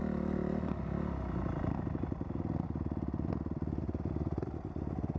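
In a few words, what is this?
dirt bike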